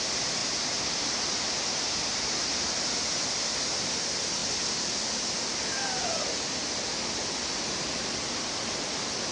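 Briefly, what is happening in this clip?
Several waterfalls pouring down a cliff face into a rocky river, making a steady, unbroken rush of falling and churning water.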